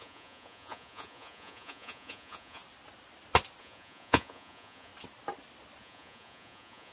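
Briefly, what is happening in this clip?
Insects trilling steadily at a high pitch, with a few faint thumps.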